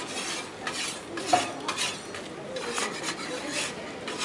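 A utensil scraping and clinking against a round metal griddle as a cheese-topped flatbread is folded over and lifted off, with one sharp clink about one and a half seconds in.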